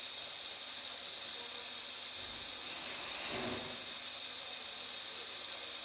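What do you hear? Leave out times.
Pre-filled syringe filling machine running.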